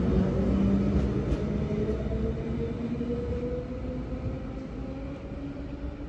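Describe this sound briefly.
Double-deck electric intercity train pulling away from a station platform. Its traction motors whine, rising slowly in pitch as it speeds up, over a wheel-and-rail rumble that fades as it draws away.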